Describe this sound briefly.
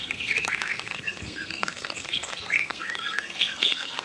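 Many wild birds chirping and calling at once: a dense chatter of short, high chirps and whistles, many sliding downward in pitch.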